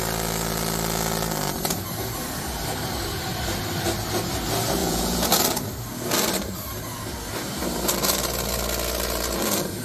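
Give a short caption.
Big diesel semi-truck engine revved again and again, its pitch rising and falling.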